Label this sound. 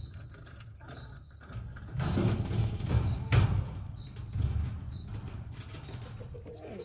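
chicken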